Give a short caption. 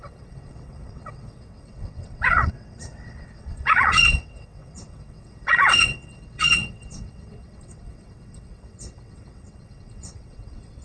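Grey francolins calling.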